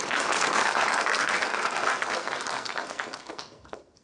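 Audience applauding, quickly building to a dense clatter of claps and dying away about three and a half seconds in.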